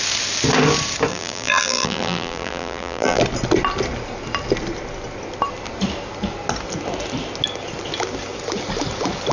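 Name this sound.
frying food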